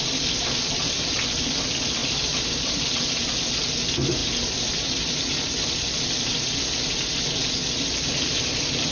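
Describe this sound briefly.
Pollack fillets browning in olive oil in a frying pan, sizzling steadily, with a few faint clicks scattered through.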